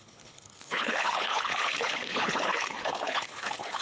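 Hooked trout splashing in the water of an ice-fishing hole as it is hauled up through it, starting suddenly about a second in and easing off near the end.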